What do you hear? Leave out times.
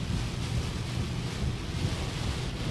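Heavy rain beating on a car's roof and windshield and tyres hissing through standing water, heard from inside the moving car.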